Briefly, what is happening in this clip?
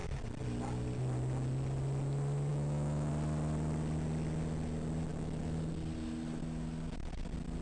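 Engine of an off-road 4x4, heard from inside the cab while driving.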